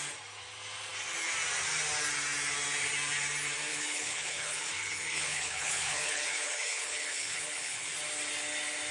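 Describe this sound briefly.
Angle grinder with a cutting disc slicing through sheet steel.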